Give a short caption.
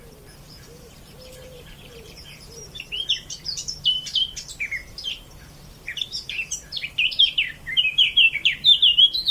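Eurasian blackbird nestlings begging.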